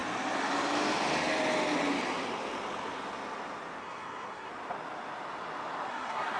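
Road traffic noise on a busy town street, heard from a moving car: a steady rush of tyres and engines that swells as a car passes about a second in and again near the end.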